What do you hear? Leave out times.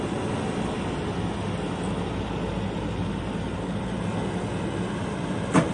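Hitachi ZX140W-5B wheeled excavator's diesel engine running as the machine drives and works.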